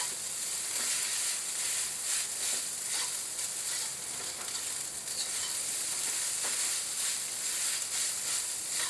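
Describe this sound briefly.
Fried rice sizzling in a hot metal wok while a metal spatula stirs and tosses it, with repeated irregular scrapes and knocks of the spatula against the pan over a steady hiss.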